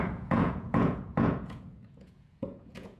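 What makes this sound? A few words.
hammer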